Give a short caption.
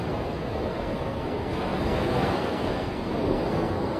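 Sea surf washing onto the beach in a steady rush, swelling a little as waves break, with wind buffeting the microphone.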